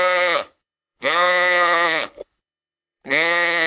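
A sheep bleating three times, each call about a second long and fairly steady in pitch, dipping slightly at its end.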